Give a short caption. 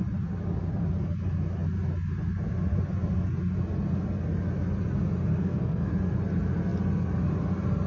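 Engine running at a steady speed: a loud, even low rumble with a constant hum.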